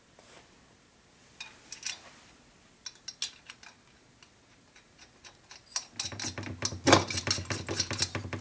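Light metallic clicks and taps of small engine hardware (washers, nuts) being handled and a motorcycle cylinder being worked onto its studs on the crankcase. The clicks are sparse at first and come thick and fast for the last three seconds, with a low hum joining about six seconds in.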